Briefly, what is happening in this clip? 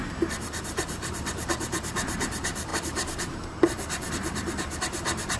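Colored pencil scratching steadily across paper in quick back-and-forth shading strokes, with frequent short sharp ticks.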